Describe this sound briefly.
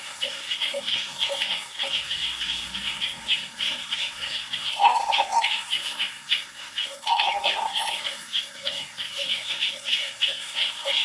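Birds chirping and calling over a steady, fast, even chirping.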